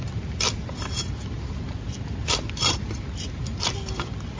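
Steel cleaver chopping moringa (drumstick) pods on a wooden log chopping block: several sharp, irregularly spaced chops as the blade cuts through and strikes the wood.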